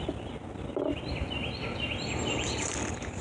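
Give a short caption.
Small birds chirping faintly in the background, many short quick chirps.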